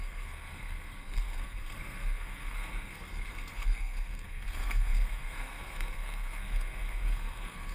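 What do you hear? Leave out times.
Mountain bike rolling down a rocky slate trail, heard from a helmet-mounted camera: wind buffeting the microphone, with tyres crunching over loose stones and the bike rattling, swelling and easing with the terrain.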